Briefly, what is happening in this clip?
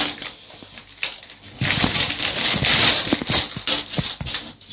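Clear plastic packaging film crinkling as it is handled around a plastic vent cover, in bouts.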